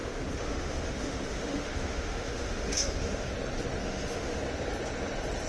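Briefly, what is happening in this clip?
Steady hum and rushing noise of running aquarium equipment.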